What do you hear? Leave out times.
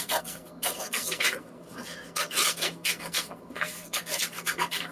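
Scissors cutting around a printed sheet of paper: runs of short, crisp snips, broken by a couple of brief pauses.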